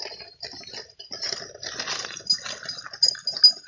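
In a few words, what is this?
footsteps on gravel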